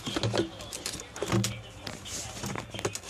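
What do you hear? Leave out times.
Irregular knocks, clicks and rubbing of the plastic airbox and intake duct being worked over the throttle body to seat it, with a few dull thuds.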